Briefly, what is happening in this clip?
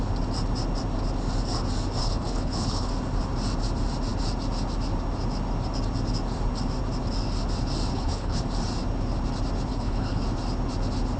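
Pencil scratching on paper in many short, repeated sketching strokes, over a low steady hum.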